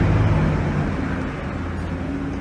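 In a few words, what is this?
road traffic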